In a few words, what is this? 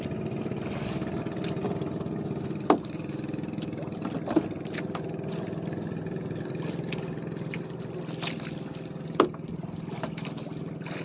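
boat engine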